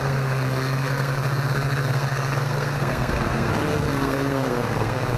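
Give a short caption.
Yuneec Q500 Typhoon quadcopter's electric motors and propellers whirring steadily, heard from its own onboard camera. The rotor pitch wavers up and down as the drone manoeuvres and descends toward the ground.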